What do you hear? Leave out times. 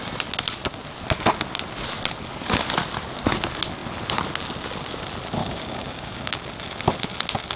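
Small wood fire of feather sticks and split kindling crackling.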